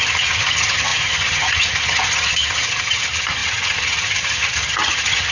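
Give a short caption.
Rice frying in oil and butter in a wok with a steady sizzle, while a metal spatula stirs it, scraping and clicking against the pan.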